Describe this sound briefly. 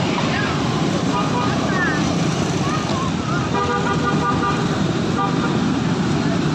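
Motorbike and car traffic passing on a town street.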